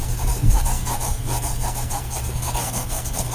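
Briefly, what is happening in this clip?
Sketching pencil scratching across paper in quick, short, continuous strokes.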